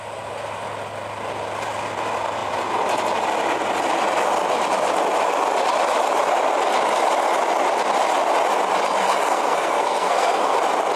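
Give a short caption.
Vietnam Railways D19E diesel-electric locomotive passing close by, its low engine hum giving way to a steady rush of passenger-coach wheels on the rails.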